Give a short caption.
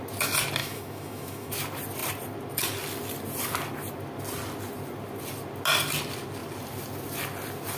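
Metal spoon clinking and scraping against a glass bowl while stirring sugar into diced watermelon rind. The clinks come irregularly.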